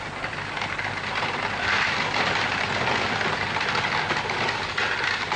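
Horse-drawn carriage approaching on a gravel drive: a dense crunching and crackling of wheels and hooves that grows louder, stepping up about one and a half seconds in and again near the end.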